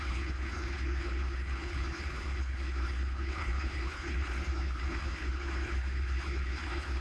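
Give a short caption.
Small fixed-gear airplane in flight: a steady, unchanging engine drone mixed with loud rushing air and a deep rumble on the outside-mounted microphone.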